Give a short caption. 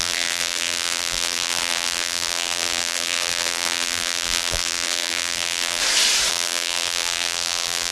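Indistinct voices talking during the first part, over a steady hiss that goes on throughout, with a few faint clicks.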